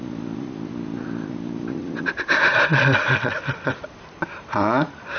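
Cat purring steadily, then, about two seconds in, chewing dry kibble and making short grumbling cries as he eats. The loudest is a drawn-out, wavering meow-like cry near the end.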